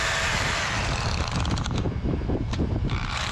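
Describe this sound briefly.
Milwaukee SDS-Plus rotary hammer drilling into brick with a steady whine, in two long runs with a short break between.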